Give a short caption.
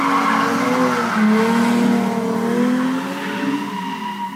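Two BMW cars drifting round a roundabout: engines revving, their pitch rising and falling, with tyres squealing.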